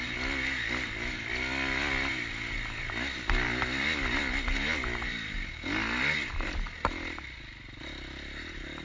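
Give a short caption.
KTM 250 XC-F four-stroke single-cylinder dirt bike ridden hard on a muddy trail, the engine revving up and down over and over as the throttle is worked, with knocks and clatter from the bike over rough ground.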